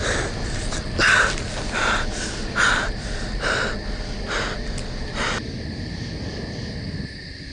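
A man breathing hard and ragged, about seven harsh breaths a little under a second apart, the loudest about a second in; the breathing stops about five and a half seconds in, leaving a faint steady hiss.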